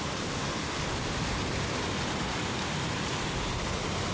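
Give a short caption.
Steady rush of sea surf breaking on a rocky shore, with wind buffeting the microphone.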